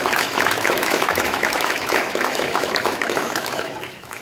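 Audience applauding, a dense run of hand claps that dies away about four seconds in.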